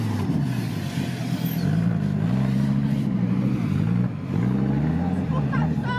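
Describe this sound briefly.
Off-road trial 4x4 special's engine revving hard under load as it climbs over rocks, the pitch rising and falling repeatedly as the throttle is blipped on and off.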